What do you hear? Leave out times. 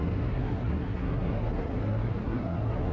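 Steady noise of heavy rain mixed with a low vehicle engine hum.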